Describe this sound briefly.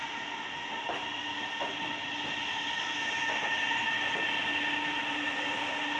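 CSR electric multiple-unit train pulling slowly into a station platform: a steady whine of several held tones from its electric drive over the rumble of the wheels, with a few sharp clicks as the wheels cross rail joints.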